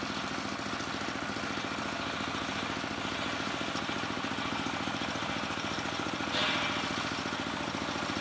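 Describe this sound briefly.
Homemade engine-driven circular sawmill running steadily while its large blade rips a teak log lengthwise, the steady engine hum overlaid with the cutting noise.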